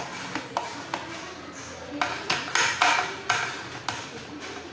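Sharp plastic clicks and taps as hands handle the front wheel and suspension of an upside-down Subotech BG1522 RC jeep. A few scattered clicks at first, then a denser, louder run of clicks and rattles in the middle.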